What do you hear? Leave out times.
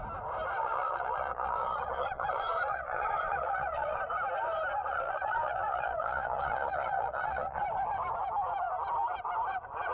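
Many geese honking at once: a dense, unbroken chorus of a large flock calling.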